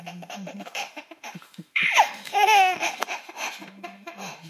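Baby laughing in a string of short bursts, loudest and fullest about halfway through.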